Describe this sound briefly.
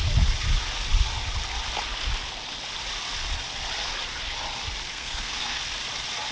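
Garden hose watering wand spraying water onto potting soil in containers.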